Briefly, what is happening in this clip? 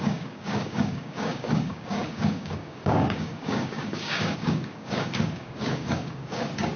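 Hand work with a tool.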